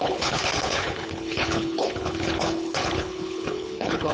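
Perforated metal spoon scraping and knocking against an aluminium kadai while stirring sautéing onions, green chillies and spices, in quick irregular strokes over a steady hum.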